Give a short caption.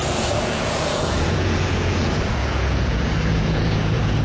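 Street traffic noise.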